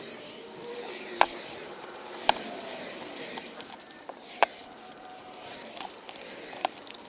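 Hands mixing Satanite refractory mortar into a wet paste in a metal can, over a steady background noise. Three sharp clicks, about one and a half seconds in, a second later and again about four and a half seconds in, are fingers knocking the tin can.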